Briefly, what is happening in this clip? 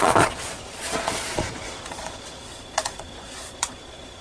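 Hands pressing and rubbing on the clear acrylic lid of a hinged stamping platform.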